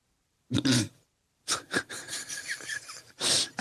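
Men's wordless vocal reactions: a short voiced laugh or exclamation about a second in, then scattered breathy laughter and a loud sharp exhale just before the end.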